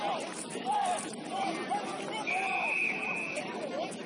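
Scattered shouts and calls from rugby players and sideline spectators on an outdoor pitch. A single steady whistle blast, about a second long, sounds a little past the middle.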